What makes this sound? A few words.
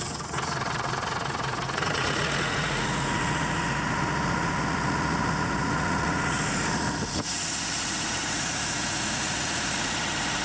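diesel engine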